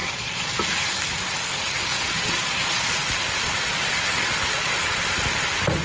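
Julienned vegetables with sauce sizzling steadily as they are stir-fried in a hot nonstick wok, with a spatula clicking against the pan a couple of times, the sharpest knock near the end.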